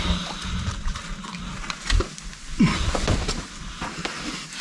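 A boulderer breathing hard with forceful exhales of effort as he pulls through moves, with a short falling grunt about two and a half seconds in, followed by a sharp slap just before three seconds in.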